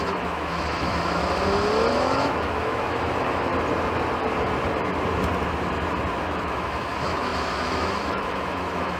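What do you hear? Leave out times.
Car engine revving up through the gears.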